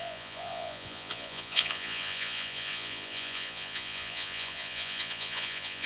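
Steady high-pitched insect drone with faint, short, arched calls, broken by a single sharp click of a baitcasting reel about one and a half seconds in.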